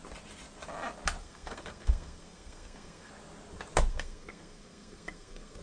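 A laptop being handled on a workbench: scattered clicks and light knocks, with two louder thuds about one and a half and three and a half seconds in as it is turned over and set down.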